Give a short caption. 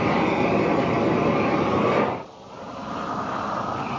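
Propane weed-burner torch burning with a steady rush of flame, charring the ends of log posts.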